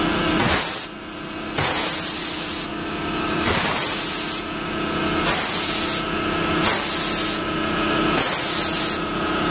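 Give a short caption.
Gravity-feed spray gun spraying paint, its air hissing in repeated bursts as the trigger is pulled and released.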